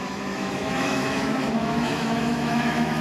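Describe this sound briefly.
Several mini stock race cars' four-cylinder engines running flat out on a dirt oval, revving up and down through the turns, their pitch rising and falling as each car passes.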